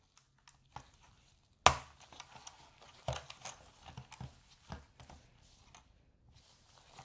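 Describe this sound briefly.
Hard plastic clicking, snapping and rustling as a folded DJI Mini 4 Pro drone is handled with latex gloves, its propeller storage cover unclipped and its arms and propellers swung open.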